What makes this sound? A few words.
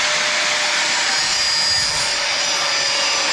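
angle grinder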